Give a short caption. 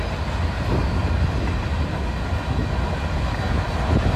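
Covered hopper cars of a freight train rolling past, their steel wheels clattering on the rails with a steady rumble.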